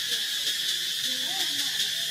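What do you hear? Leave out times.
A steady chorus of insects: one continuous high-pitched drone that never breaks or changes.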